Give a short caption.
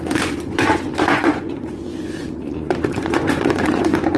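Clear plastic clamshell tray crackling and clicking in quick, irregular snaps as an action figure is worked out of it by hand.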